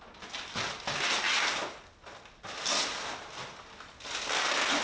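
Thick 6-mil plastic sheeting crinkling and rustling as it is pulled down and bunched up by hand, in three bursts, the last the loudest.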